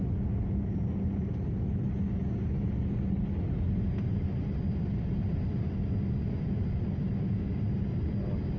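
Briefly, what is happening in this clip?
Boeing 787 Dreamliner's GEnx turbofan engines at takeoff thrust, heard inside the cabin from a seat over the wing: a loud, steady rumble with a constant low hum, carrying on unchanged through liftoff and the initial climb.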